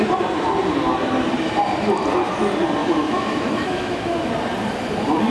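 Station platform sound: a train running nearby, steady and continuous, with people's voices mixed in.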